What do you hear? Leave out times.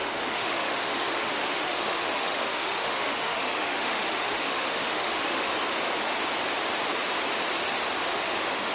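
Water rushing steadily and unbroken through the open spillway gates of the Afobaka Dam, which are releasing excess water from an over-full reservoir.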